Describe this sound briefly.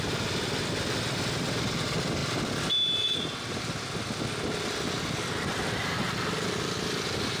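A group of motorcycles riding past together, engines running with some revving, with voices mixed in.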